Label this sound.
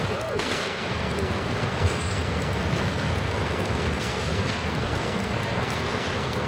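electrical discharge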